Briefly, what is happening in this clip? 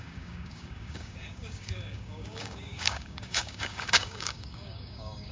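Outdoor ambience with a steady low rumble, as of wind on the microphone.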